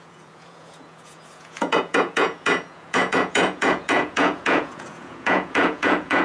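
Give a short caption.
Wooden mallet tapping a wood chisel rapidly, inletting the barrel channel into a walnut gunstock.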